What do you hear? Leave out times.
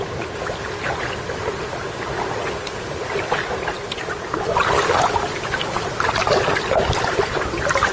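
Kayak paddle strokes in calm water.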